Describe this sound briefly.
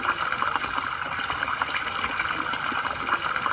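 Air bubbling steadily through an aquarium sponge filter: an even, unbroken stream of small bubble pops and trickling water.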